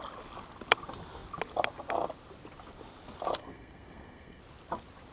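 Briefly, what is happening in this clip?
Handling noise from a spinning rod and reel during a cast and retrieve.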